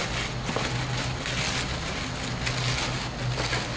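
Irregular rustling and crinkling of a bag and cardboard model-kit boxes being rummaged through and shifted by hand.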